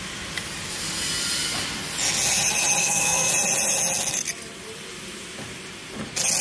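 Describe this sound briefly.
Drill press boring holes through a stainless steel square bar.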